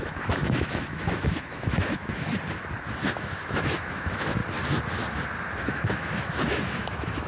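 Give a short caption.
Irregular sharp clicks and knocks of footsteps on a twiggy dirt path and of a phone being handled while walking.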